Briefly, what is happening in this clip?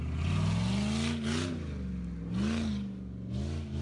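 4x4 SUV engines pulling up a dirt forest trail, the revs rising and falling as the throttle is worked.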